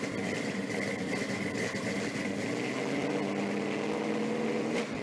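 Car engine running steadily, then fading out near the end.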